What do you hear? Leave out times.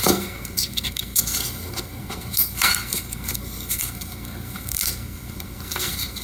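Clear plastic protective film being peeled off an AirPods charging case: scattered sharp crackles and clicks.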